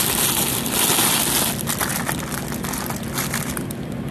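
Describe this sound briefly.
Plastic jewelry packaging crinkling and rustling as hands rummage through a box, with many small crackles and clicks.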